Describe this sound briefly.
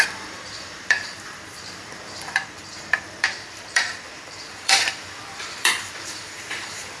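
A spoon scraping and knocking against a ceramic plate as thick cake batter is scraped out into a baking container.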